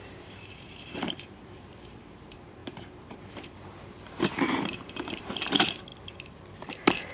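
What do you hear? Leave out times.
Plastic rings of a baby's ring-stacking toy being handled, clicking and knocking together in scattered small clusters with quiet gaps between.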